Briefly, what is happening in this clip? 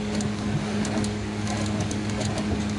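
ORPAT sewing machine running steadily, stitching a test seam through cloth.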